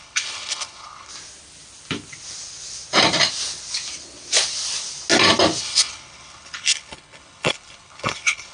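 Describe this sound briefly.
Plastic battery pack and charger of a cordless tool being handled: clicked apart, knocked and set down on a steel workbench, with soft rustling between the knocks.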